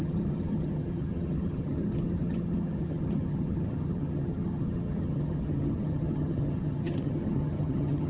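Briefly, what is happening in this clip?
Steady engine and airflow drone inside the cabin of an Airbus A321neo climbing out after takeoff, heavy in low rumble with a steady low hum.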